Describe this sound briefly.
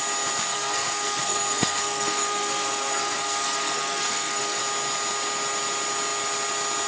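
Simoniz 1800 PSI electric pressure washer running steadily: a constant whine from its motor and pump under the hiss of the water jet spraying onto concrete and stripping the dirt.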